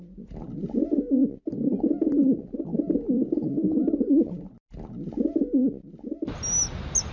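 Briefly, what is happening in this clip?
A run of different bird calls.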